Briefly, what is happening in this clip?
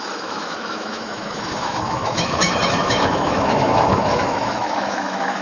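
Lisbon funicular car running on its rails: a steady rumbling hiss of wheels and track.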